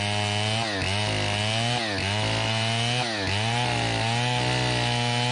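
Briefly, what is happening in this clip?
Stihl 070 two-stroke chainsaw ripping lengthwise through a pine log.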